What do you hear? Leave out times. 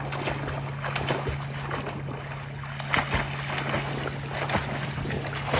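A retriever splashing through shallow flooded-swamp water on a duck retrieve.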